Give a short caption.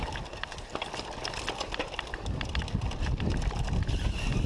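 Cyclocross bike ridden fast over rough, bumpy grass: a steady clatter of rattles and knocks from the bike.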